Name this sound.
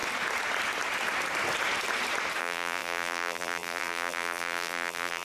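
applause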